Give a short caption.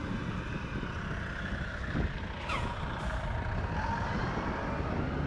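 Road traffic passing a moving bicycle, with steady wind rumble on the microphone.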